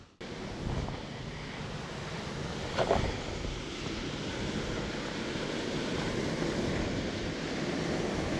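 Small mountain stream rushing and splashing over rocks, a steady wash of water, with a brief knock about two and a half seconds in. The sound drops out briefly near the start.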